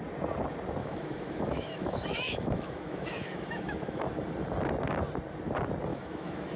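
Strong wind buffeting the phone's microphone, a rough rumble throughout, with a woman's laughter and brief voice sounds over it.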